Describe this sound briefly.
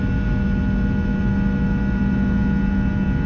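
Rolls-Royce Tay 620-15 turbofan engines of a Fokker 70, heard from the cabin over the wing, spooling up to takeoff thrust for the takeoff roll.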